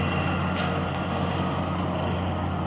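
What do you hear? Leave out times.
Heavy diesel earthmoving machinery running: a steady low engine drone with a few faint knocks.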